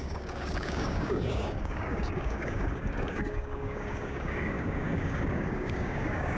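Sea water rushing and splashing around a board-level action camera as a bodyboarder paddles out through whitewater foam and over small swells.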